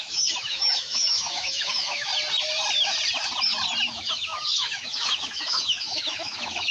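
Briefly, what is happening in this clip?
A flock of chickens feeding, with continuous clucking and a dense chatter of high, rapid peeping calls, broken by a few sharp clicks.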